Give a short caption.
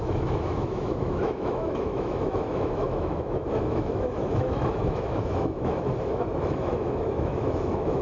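R62A subway train running through a tunnel, heard from the front window: a steady rumble of steel wheels on rail, with scattered clicks over rail joints.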